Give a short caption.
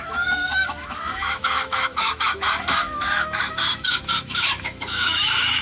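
Backyard chickens clucking, with a rooster crowing, over a dense run of sharp clicks.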